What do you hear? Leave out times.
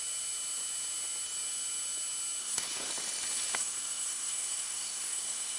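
Wire-feed (MIG) welder running beads on the steel tubes of a roll cage.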